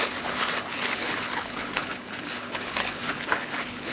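Thin clear plastic bag crinkling and rustling in the hands as it is opened and pulled away from a small brushless motor, with many scattered small crackles.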